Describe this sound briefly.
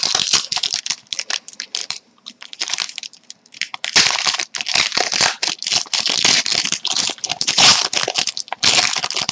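Foil wrapper of a Panini Prizm hockey card pack being torn open and crinkled. The crinkling comes in two stretches.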